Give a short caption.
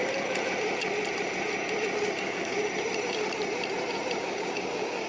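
Custom 1/14-scale electric RC semi truck with six tracks, running under load: its four brushed motors and two transmissions whine with a rattle from the drivetrain and tracks, the pitch wavering with the throttle.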